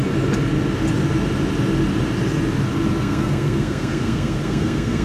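A steady low mechanical drone with a faint hiss, unchanging, like a running machine or an idling engine.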